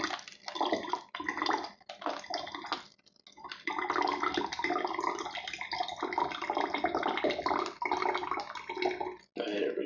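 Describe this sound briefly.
Water poured in a thin stream from an aluminium can into the narrow mouth of a plastic water bottle, splashing and gurgling as it fills.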